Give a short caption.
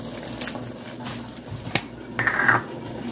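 Cooking pot of simmering stew with a glass lid, giving a steady low hum and bubbling.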